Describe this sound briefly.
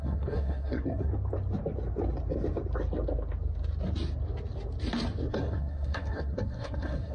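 A horse and a person chewing apples: repeated wet crunching and munching, with sharp crunches as bites are taken out of the apples, over a low steady hum.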